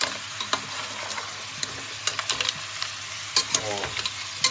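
A pot of green mussels hissing steadily on the burner while a spatula stirs them. The shells click and clatter against each other and the pot at irregular moments.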